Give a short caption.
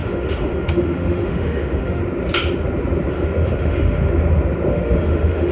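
Steady low rumble of a Metra commuter train car heard from inside the cabin as the train rolls into a station.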